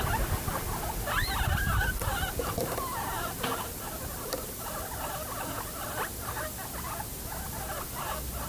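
Guinea pigs munching pieces of vegetable, a continuous fine crunching and nibbling, with a few short squeaky sounds between about one and two seconds in.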